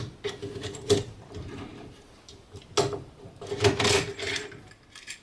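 Sharp plastic clicks and knocks as a fuse holder is worked loose and unclipped from a DIN rail by hand, with a cluster of clicks about three and a half seconds in.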